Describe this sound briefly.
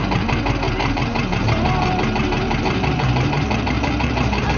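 Diesel tractor engine running steadily with a fast, even chugging.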